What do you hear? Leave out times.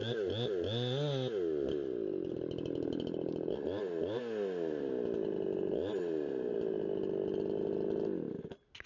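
Ported Farmertec Huztl 372XP-kit two-stroke chainsaw cutting hard seasoned oak on a 20-inch full-compression, hand-filed chain.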